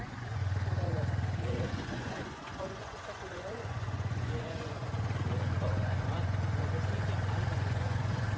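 Motorcycle engine running steadily under way with several riders aboard, easing off for a moment about two seconds in and then pulling again, with wind buffeting the microphone.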